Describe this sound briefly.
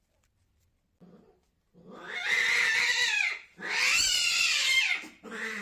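Long-haired cats mating.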